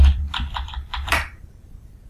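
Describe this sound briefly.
Typing on a computer keyboard.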